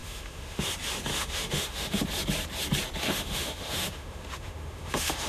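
Hand brush scrubbing wet paint stripper over textured cedar weatherboard, quick back-and-forth scraping strokes about three a second that work the softened tinted acrylic finish loose. The strokes pause about four seconds in, and a few sharp clicks follow.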